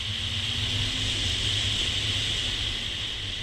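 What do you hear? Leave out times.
Honda CBF600 motorcycle's inline-four engine running under way, with steady wind rush over the helmet-mounted camera.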